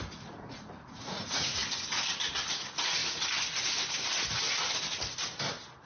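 A small stack of 2023-24 Upper Deck Synergy hockey cards being thumbed through by hand: a dense, scratchy rustle of card sliding over card, starting about a second in and stopping shortly before the end.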